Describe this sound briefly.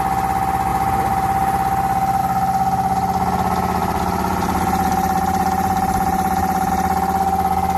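Belt-driven twin-cylinder air compressor pump, powered by a 3-phase 5 hp electric motor on a variable frequency drive, running steadily at raised speed. It has an even rapid pulsing with a steady whine over it.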